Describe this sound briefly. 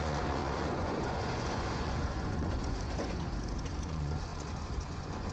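Automated side-loading garbage truck driving along a snowy street.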